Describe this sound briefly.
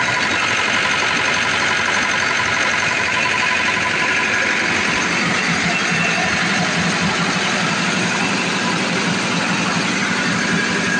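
Perkins four-cylinder diesel engine of a 40 kVA generator set running steadily.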